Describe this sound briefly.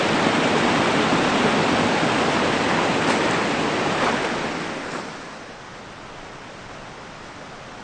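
A rushing creek, a steady hiss of water.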